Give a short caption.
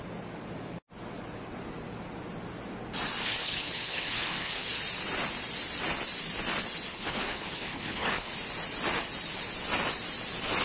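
Gravity-feed airbrush spraying paint.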